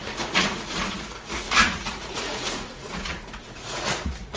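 Brown paper takeout bag rattling as it is handled: a run of irregular crackles, the loudest about two seconds in.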